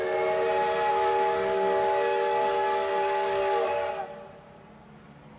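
Steam locomotive whistle blowing one long blast of about four seconds: a chord of several steady tones over a rushing hiss of steam, starting sharply and cutting off cleanly.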